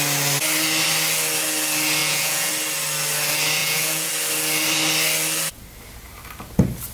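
Random orbital sander running steadily on a pine board, a hum with a whirring hiss. It cuts off abruptly about three-quarters of the way through, and a single sharp knock follows about a second later.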